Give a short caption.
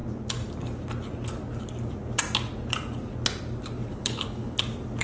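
Mouth sounds of someone eating buffalo chicken wings close to the microphone: irregular sharp smacks and clicks of chewing and lip-smacking.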